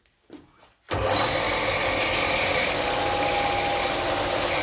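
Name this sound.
power tool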